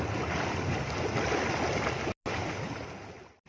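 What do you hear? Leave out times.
Jets of a small jacuzzi pool churning the water: a steady rushing, bubbling wash.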